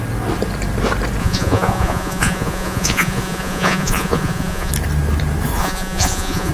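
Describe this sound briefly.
Close-miked biting and chewing of frozen cherries: a run of sharp, irregular crunches and clicks.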